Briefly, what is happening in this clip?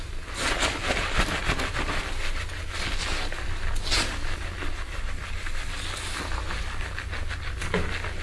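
Close-miked rubbing and scratching of a wire scalp massager's prongs working through a wig's hair.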